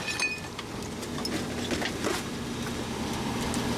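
Rear-loading garbage truck's engine running with a steady low hum, with a few sharp knocks and clatters from the debris being loaded; the loudest knock comes a little past two seconds in.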